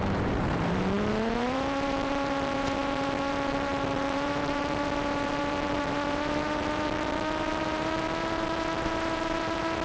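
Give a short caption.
Stock electric motor and propeller of a Volantex Ranger EX RC plane in flight. A low hum while the plane glides on idle throttle.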